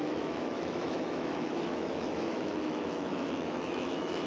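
Moto3 race motorcycles, 250 cc single-cylinder four-strokes, droning steadily as they run around the circuit.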